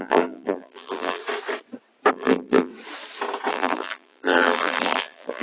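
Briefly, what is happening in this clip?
A person climbing into a tractor cab: a few sharp knocks and clunks against the cab and step, with several scuffing, swishing stretches from clothing and snow being moved about. The engine is not running.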